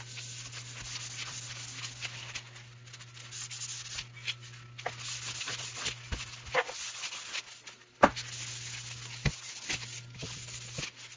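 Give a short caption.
Hand scrubbing the grimy wooden stock of an M1891 Carcano rifle with rags and very fine 0000 steel wool: a scratchy rubbing in uneven strokes with short pauses, as built-up dirt is worked off the old finish.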